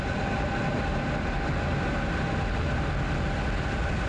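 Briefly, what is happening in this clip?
A SpaceX Falcon 9 first stage's nine Merlin engines at full thrust during liftoff, a steady deep rumble that holds at an even level as the rocket climbs away.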